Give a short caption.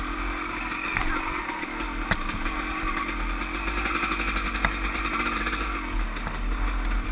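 KTM dirt bike engine running under way, with a few sharp knocks from the bike over bumps.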